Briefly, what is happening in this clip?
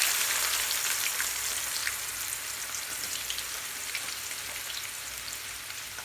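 Sliced red onions frying in hot oil in a stainless steel pan: a dense sizzle with fine crackling, loudest just after the onions go in and slowly settling lower.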